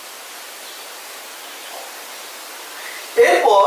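Steady faint hiss of background noise, then a man starts speaking about three and a half seconds in.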